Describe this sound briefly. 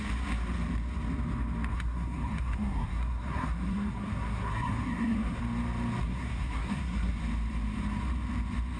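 Race car engine running at low, shifting revs as the car rolls slowly, with a steady low rumble underneath.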